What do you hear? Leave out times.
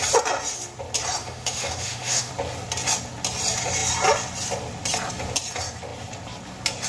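Metal spatula stirring and scraping a thick onion-ginger-garlic masala paste around a metal kadai, in many quick irregular strokes, with the paste sizzling in the oil as it is fried down until the oil separates.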